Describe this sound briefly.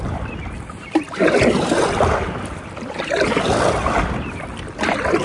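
Stand-up paddleboard paddle strokes in river water.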